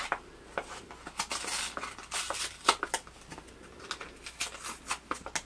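A small plastic blind-bag packet is torn open and handled by hand. Its wrapper crinkles and tears, with many small irregular clicks from the plastic and a few longer rustles in the first half.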